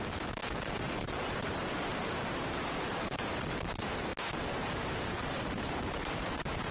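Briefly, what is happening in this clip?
A large forklift running while it moves a boat on its forks, heard as a loud, steady rushing noise with no clear engine note.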